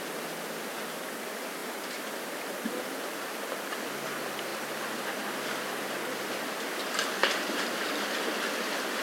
Oak leaves fall in the field moved by wind in winter
Zacatecas, México, 12 February 2022, ~12:00